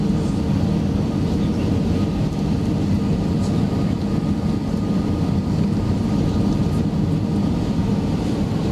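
Cabin noise inside an Airbus A321-211 taxiing, its CFM56-5B turbofans running at low taxi power: a steady hum with a few held tones.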